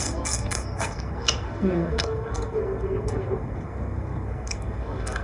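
Close-up chewing and sucking on a cooked shrimp head, with scattered wet mouth clicks and smacks.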